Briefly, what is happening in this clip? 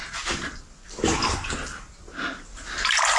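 Boots wading through shallow standing water on a flooded mine floor: irregular sloshing splashes with each step, some louder surges where the water is kicked up.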